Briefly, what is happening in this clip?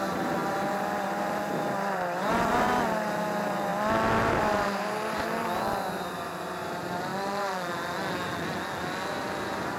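Quantum Nova quadcopter's four brushless motors and propellers whining in flight, heard from a camera mounted on the drone. The pitch rises and falls over and over as the throttle changes.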